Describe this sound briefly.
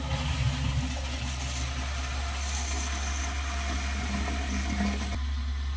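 Flushmate 504 pressure-assist toilet flushing on a test after recalibration of its cartridge.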